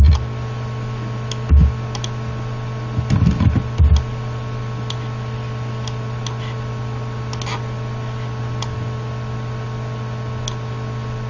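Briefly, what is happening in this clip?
Computer mouse clicks and keyboard taps, sharp and scattered, with a few clusters of louder knocks, over a steady electrical hum.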